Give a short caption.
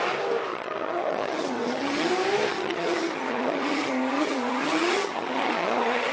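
Competition drift cars sliding at full throttle: engine pitch climbs and falls over and over as the throttle is worked, over a continuous hiss and screech of spinning, smoking tyres.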